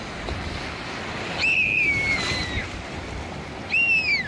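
Ocean surf washing steadily around a wader standing in the shallows, with wind on the microphone. Two high-pitched falling cries cut through, about one and a half seconds in and again near the end.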